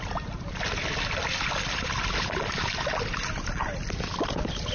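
Water trickling and splashing as a wet cast net is hauled out of shallow water, with a patter of small drips and splashes.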